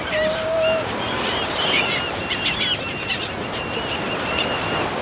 C., Boulevard Turístico Bording, Progreso, Yuc., Mexique - Progresso - Plage
Progresso - Mexique
Ambiance plage
Yucatán, México